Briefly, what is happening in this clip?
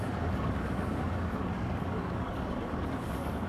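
Boat outboard engine idling with a steady low hum as the boat comes alongside the dock.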